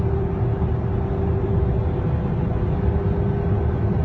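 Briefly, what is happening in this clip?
Steady road and engine noise heard inside a car's cabin while driving at speed, with a constant droning hum running under the rumble.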